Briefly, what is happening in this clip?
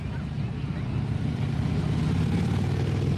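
Harley-Davidson V-twin motorcycles riding past one after another, the engine sound swelling and fading as each bike goes by, over the chatter of a crowd.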